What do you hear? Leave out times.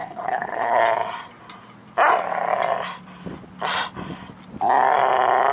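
A dog growling in a string of short bursts while it worries at a wheel.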